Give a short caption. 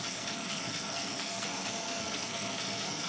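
Dental bib and napkin making machine running.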